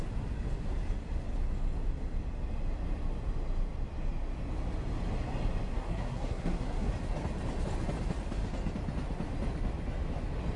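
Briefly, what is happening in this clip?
A train's cars rolling past at close range: a loud, steady rumble with the rhythmic clickety-clack of wheels over the rails.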